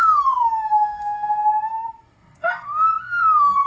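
Dog howling. One long howl slides slowly down in pitch and stops about two seconds in. After a short pause a second howl swoops quickly up and then glides slowly down again.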